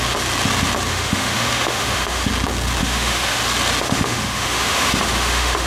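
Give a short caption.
Fireworks display heard at close range: a dense, continuous crackle of many small bursts.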